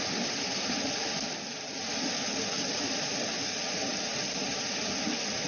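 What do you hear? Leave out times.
Heavy rain pouring down in a steady hiss, with floodwater running through a street.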